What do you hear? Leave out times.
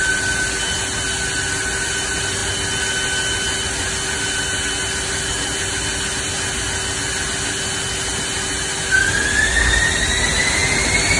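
Haas ST-45L CNC lathe spindle turning its 18-inch chuck as the spindle speed is changed.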